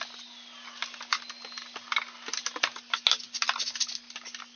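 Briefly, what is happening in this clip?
Dense, irregular metallic clicks and scrapes as a hand tool works the metal strap and nails on an old wooden tool chest.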